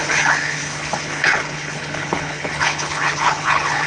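A wooden spatula stirring and scraping thick almond paste in a nonstick pan, with soft wet squelches, irregular scrapes and a sharp knock about one and a half seconds in, over a low steady hum. The paste is being cooked down with sugar syrup until it thickens.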